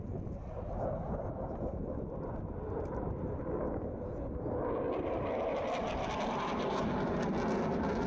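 Fighter jet engine noise from an aerobatic display jet overhead. It grows louder and harsher about five seconds in as the jet comes nearer, with a crackle running through it.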